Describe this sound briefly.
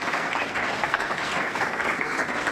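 Audience applauding: many hands clapping together in a dense, even stream at a steady level.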